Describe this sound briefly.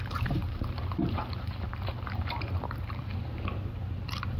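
A Samoyed and Shiba Inus chewing and biting pieces of shredded cooked chicken.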